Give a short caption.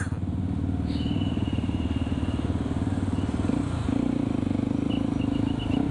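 Yamaha WR155R's single-cylinder engine running steadily at low road speed, with small throttle changes, heard from the rider's position on the bike.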